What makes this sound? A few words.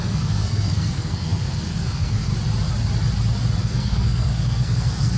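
rumble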